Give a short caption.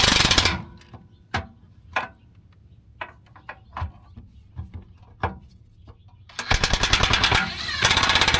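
Cordless impact driver hammering as it spins off 10 mm bolts from the spare tire carrier mount under the vehicle.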